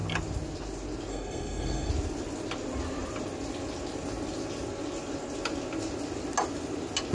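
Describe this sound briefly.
Steady running water hissing throughout. A few sharp clicks and knocks of hands and tools on the engine come over it.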